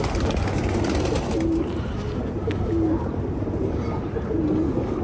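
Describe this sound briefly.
Domestic pigeons cooing: repeated low coos from several birds, overlapping.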